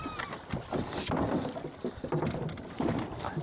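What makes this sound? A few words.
gull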